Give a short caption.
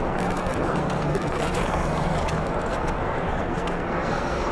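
Steady rushing noise of a boat moving over the water.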